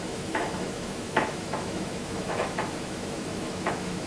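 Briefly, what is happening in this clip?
Ballpoint pen writing on lined paper laid on a wooden table: irregular short scratches and taps of the pen strokes over a steady low room hum.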